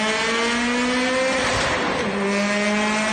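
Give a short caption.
Mitsubishi Lancer Evolution IX's turbocharged 2.0-litre inline-four (4G63) with an aftermarket exhaust, pulling hard on a chassis dyno. It revs up through the gears.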